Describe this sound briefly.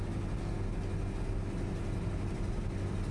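Motorhome driving at motorway speed, heard from inside the cab: a steady engine and road drone with a low hum, and a few faint clicks along the way.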